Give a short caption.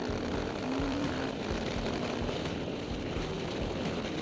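Trail bike engine running under load as it climbs a rough dirt track, its pitch rising and falling with the throttle, heard from a helmet-mounted camera.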